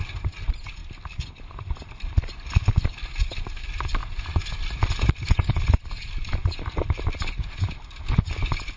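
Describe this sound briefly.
Downhill mountain bike ridden fast down a dirt trail: wind buffeting the helmet camera's microphone, with tyres crunching on the dirt and the bike rattling and knocking irregularly over bumps and jumps.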